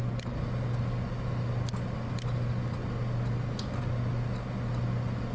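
Steady low hum with background hiss, with several faint, short clicks scattered through it, some in pairs about half a second apart.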